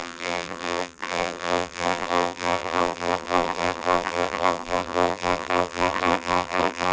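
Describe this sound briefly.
Bow drill in use: the bow saws back and forth, spinning a wooden spindle that grinds against the fireboard to make an ember by friction. The strokes start slow and faint.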